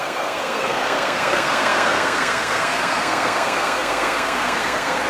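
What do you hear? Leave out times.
Electric train running through the station.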